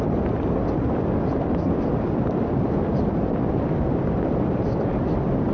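Steady, even rushing noise, heaviest in the low end and unchanging in level, like wind or brown noise: the masking track of a subliminal audio.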